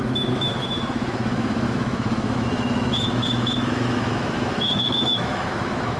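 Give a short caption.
Night street traffic: cars and motorcycles passing, one engine rising and falling in pitch as it goes by, with groups of short high-pitched tweets several times. The sound cuts between several separate takes.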